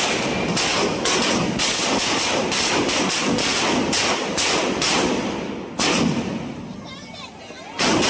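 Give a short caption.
A 20-foot Narakasura effigy packed with some 200,000 firecrackers goes off in a dense, continuous crackle of bangs.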